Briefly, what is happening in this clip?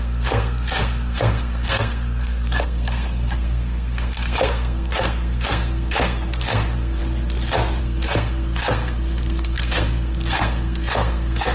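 Chef's knife chopping green onions and parsley on a wooden cutting board.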